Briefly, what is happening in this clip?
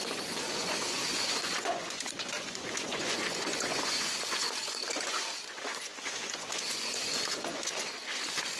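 Mountain bike riding fast down a dirt singletrack: a steady rush of knobby tyres rolling over dirt, with frequent sharp clatters and rattles from the bike as it runs over roots and bumps.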